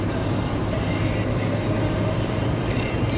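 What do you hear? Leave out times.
Car driving along, a steady engine and road-tyre noise with a low hum.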